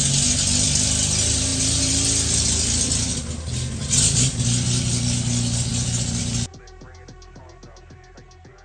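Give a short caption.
Car engine running loudly and revving, its pitch rising and falling in places.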